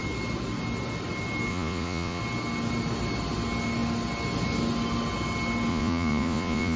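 Hydraulic scrap metal baler's power unit running: a steady motor-and-pump drone, with a low whine that sets in about two and a half seconds in and comes and goes.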